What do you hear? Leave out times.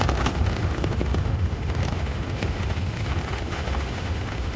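Rain falling on a tent in a dense run of quick drop taps over a steady rush of wind in the trees overhead.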